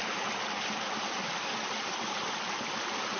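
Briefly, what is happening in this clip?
Shallow rocky creek running over stones and small cascades, a steady wash of water.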